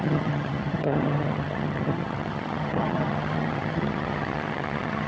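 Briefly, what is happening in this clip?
Aerial firework shells bursting.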